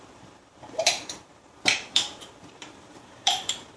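About five sharp clicks and knocks from a jar of minced garlic being opened, its screw lid twisted off and set down on the table.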